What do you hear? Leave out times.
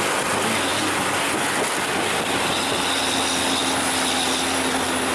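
A vehicle's engine running under load with dense road and wind noise.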